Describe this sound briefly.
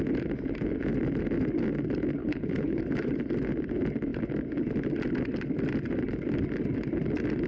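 Continuous noise of a mountain bike being ridden over rough ground: steady tyre rumble with a dense scatter of small rattles and clicks, and wind buffeting the microphone.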